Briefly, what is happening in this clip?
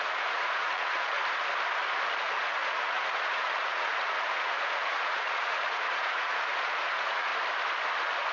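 Mountain stream rushing over rocks: a steady, even wash of water sound, bright and hissy with little low rumble.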